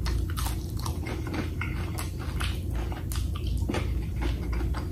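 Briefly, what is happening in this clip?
Close-up crunchy chewing and biting of fried tuyo, crisp dried salted fish, heard as a run of small irregular crunches over a steady low hum.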